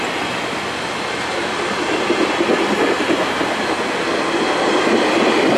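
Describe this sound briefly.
West Coast Express bilevel commuter train rolling past a level crossing: a steady, loud rumble of wheels on the rails.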